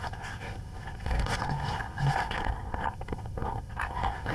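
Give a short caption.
Wind rushing over a handheld action camera on a pole, with loud crackling knocks and scrapes of handling, as a tandem paraglider comes in to land.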